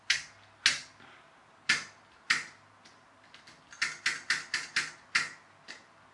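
Sharp finger taps on the plastic lens housing of an unlit 28-LED mains light strip module: a few spaced taps, then a quicker run of taps about two-thirds of the way through. The taps test a strip that stays dark while its partner lights, a loose wire or connection at a rough guess.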